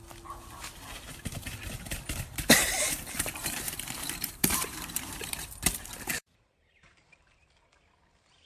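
Knocks and clatter of a small 12-inch bike rolling and bumping over concrete, with a rough, noisy rumble and two sharp knocks, the louder one near the start of the loud stretch. The sound cuts out abruptly about six and a half seconds in, leaving near silence.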